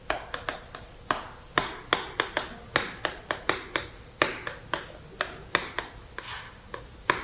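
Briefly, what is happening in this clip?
Chalk writing on a blackboard.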